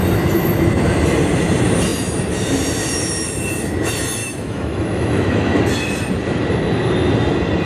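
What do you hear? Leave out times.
Intermodal freight train of flatcars loaded with highway trailers rolling past: a steady rumble of steel wheels on rail, with high-pitched wheel squeal that comes and goes.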